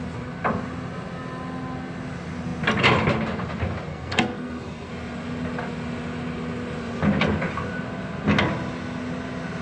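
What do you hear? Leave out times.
Caterpillar 320C excavator's diesel engine running steadily under load, with about a dozen sharp metallic clanks from the bucket and boom linkage as it presses and spreads loose soil.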